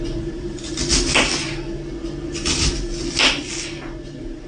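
Kitchen knife slicing an onion into rings on a wooden cutting board: three sharp cuts, each ending in a knock of the blade on the board, the last the loudest.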